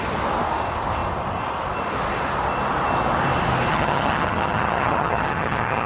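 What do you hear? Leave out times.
Railroad crossing warning signal ringing steadily while the gates stay down with no train at the crossing, a sign of the crossing malfunctioning.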